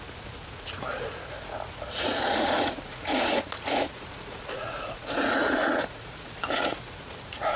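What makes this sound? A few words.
noodle slurping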